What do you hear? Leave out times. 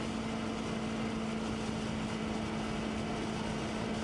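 2020 Honda CBR250RR's parallel-twin engine running steadily at highway cruise in sixth gear, around 7,000 rpm, holding one even pitch. A steady rush of wind noise runs underneath.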